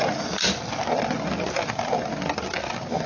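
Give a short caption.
Beyblade Burst top (Master Diabolos Generate) spinning on a plastic stadium floor: a steady whirring scrape with scattered sharp clicks, slowly growing weaker.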